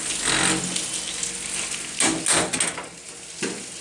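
A door being handled and shut, with two sharp knocks a little past halfway and a smaller one near the end. The steady hiss of rain behind it thins out once the door is shut.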